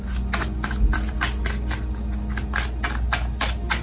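Tarot deck being shuffled by hand: a run of quick, irregular card clicks and flicks, about four a second.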